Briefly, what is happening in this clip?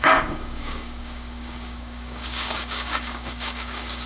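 Cloth rag rubbing paste wax onto the wooden body of a transitional hand plane: a dry scrubbing hiss in several spells with short pauses.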